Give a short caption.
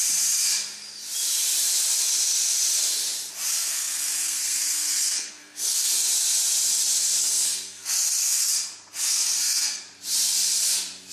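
A men's chorus hissing together in pulses as a supported-breath warmup.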